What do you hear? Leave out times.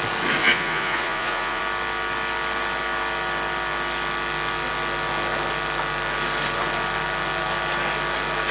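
Steady, faint electrical mains hum and buzz, made of several unchanging tones, with a few faint short sounds now and then.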